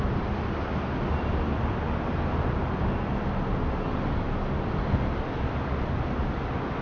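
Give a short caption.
City street traffic: motor vehicles running and passing with a steady, continuous rumble.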